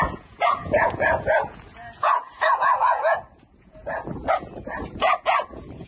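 Dogs barking: many short barks in quick runs of several, with brief gaps between the runs.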